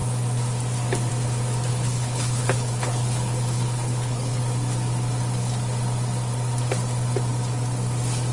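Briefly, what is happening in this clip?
Ground beef sizzling as it browns in a skillet, stirred and broken up with a wooden spatula that scrapes and clicks against the pan now and then, over a steady low hum.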